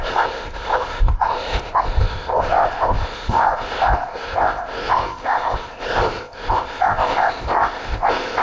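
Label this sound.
dog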